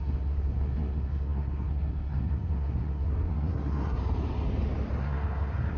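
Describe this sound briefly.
Street traffic.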